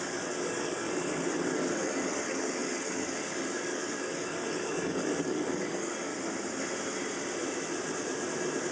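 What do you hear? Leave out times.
Rotovac 360i rotary carpet-cleaning machine running over carpet: a loud, steady roar of the spinning head and the vacuum extraction through its hose.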